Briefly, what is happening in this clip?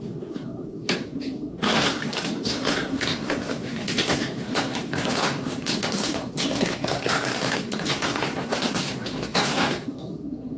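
Foil candy bag crinkling as it is handled and rummaged through.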